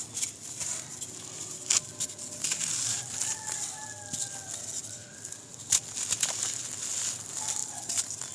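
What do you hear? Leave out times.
Dry, gritty dirt clods crunching and crumbling between bare fingers, with many small sharp crackles as the lumps break and loose soil falls. A bird calls in the background a few times.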